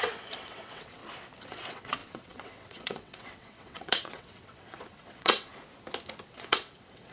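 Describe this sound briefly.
Hard plastic product packaging being cut open: an irregular run of sharp snips and cracks, a few times drawn out into a longer crackling as the plastic gives.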